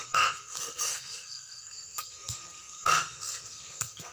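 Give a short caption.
Cleaver chopping raw chicken, bone in, on a thick wooden chopping block.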